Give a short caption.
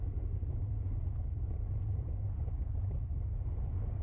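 Wind rushing over the microphone of a camera riding along in a bicycle race: a loud, steady rumble that does not let up, with faint voices under it.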